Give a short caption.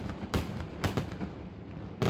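Daytime fireworks display.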